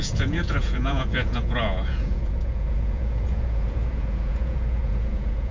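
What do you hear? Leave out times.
Steady low rumble of a Scania S500 truck's engine and road noise, heard from inside the cab while driving slowly.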